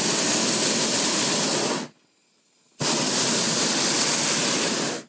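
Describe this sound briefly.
A hot air balloon's propane burner firing in two blasts, each a steady roar that starts and cuts off suddenly.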